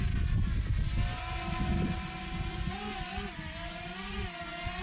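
DJI Mini 2 drone's propellers whining just after a hand launch. The sound is loud at first over a heavy low rumble, then softer after about a second and a half, its pitch wavering up and down as it hovers.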